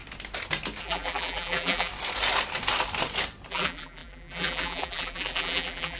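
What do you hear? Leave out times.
Plastic wrapper of a Magnum ice cream bar crinkling and tearing as it is pulled open by hand. It comes in irregular bursts.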